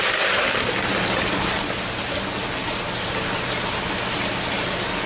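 Water trickling and splashing steadily in an aquaponics grow-tube system. A louder rustling stretch in the first two seconds comes from a strawberry plant in its plastic net pot being handled.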